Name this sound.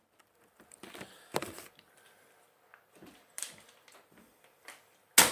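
water bottle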